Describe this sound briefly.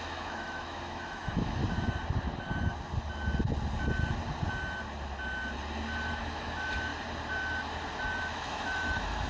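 Volvo articulated dump truck reversing under load, its backup alarm beeping at a steady, regular pace over the diesel engine running. The engine grows gradually louder as the truck approaches.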